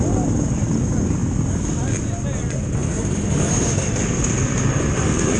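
Dirt bike engine running at low revs while the bike rolls slowly, with a steady high whine above it.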